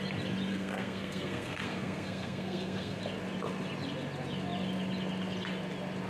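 Many short, high chirps of small birds over a steady low hum, with a few sharp clicks; the hoofbeats of a horse loping on soft arena dirt are faint underneath.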